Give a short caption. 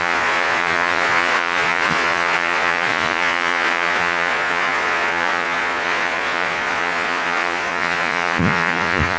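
Audience applauding steadily, the clapping slowly fading.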